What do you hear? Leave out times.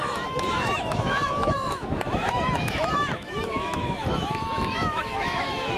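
Many voices shouting and calling over each other, players on the pitch and spectators on the sideline, with the patter of running footsteps on grass.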